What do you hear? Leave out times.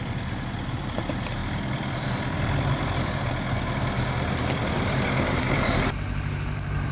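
Pickup truck engine running as it drives off-road, with a few knocks over the top.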